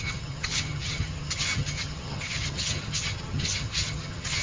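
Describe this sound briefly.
Stone pestle grinding and pounding Marie biscuits into mashed tempeh in a stone mortar.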